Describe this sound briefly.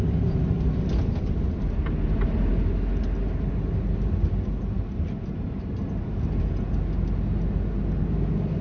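Heavy truck running: a steady low engine drone with road rumble.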